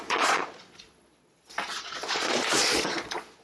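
A large folded paper poster being unfolded and shaken out, its paper rustling in two bouts with a short pause about half a second in.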